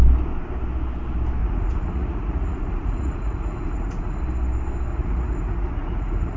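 Steady background noise picked up by the microphone, a low rumble with hiss over it. There is a loud thump just after the start and a few faint ticks later on.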